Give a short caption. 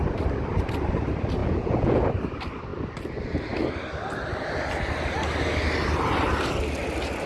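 Wind blowing on the microphone, with the noise of light road traffic passing on the new road.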